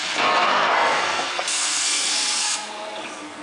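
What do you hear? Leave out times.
Custom threaded-insert plunging gantry robot running through its work cycle.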